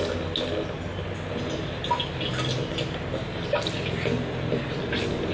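Water dripping and splashing in a bathroom washbasin as hands wash in it, with a few distinct sharp drops.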